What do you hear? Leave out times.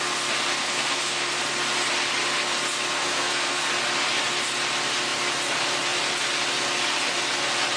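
Industrial machine running steadily: a continuous hiss over a steady hum, with no change in level.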